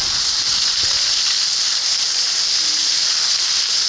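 Steady hiss of skis sliding over packed snow, even throughout.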